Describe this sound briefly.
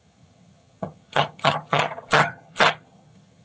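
A small hammer tapping a 0.8 mm steel retaining washer onto the plug of an Ikon lock cylinder to seat it: six sharp taps.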